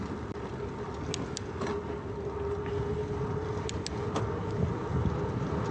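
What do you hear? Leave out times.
Steady rush of tyres and wind from a bicycle rolling along a road, with scattered sharp clicks and knocks.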